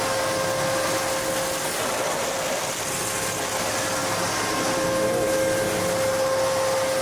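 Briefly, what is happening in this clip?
Ø100 mm face mill turning at 6366 rpm, face-milling a large metal billet: a steady high tone over the hiss of cutting and flying chips.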